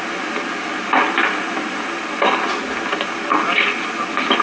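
Tennis ball being hit and bouncing during a doubles point: a series of sharp pops, the first about a second in, over steady camcorder hiss.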